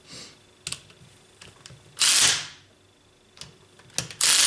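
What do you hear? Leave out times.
Ratchet wrench worked stroke by stroke.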